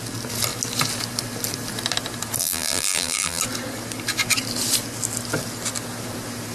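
Small clicks and crinkling as gloved fingers pry a flat ribbon cable's stiff-backed connector off a camera circuit board and unplug it. A quick run of clicks comes about three seconds in, with scattered single clicks before and after.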